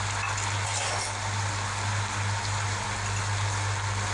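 Raw minced meat and softened onions sizzling in ghee in a stainless steel pot: a steady crackling hiss, with a louder spatter about half a second in. The meat has only just gone in, so this is the start of browning.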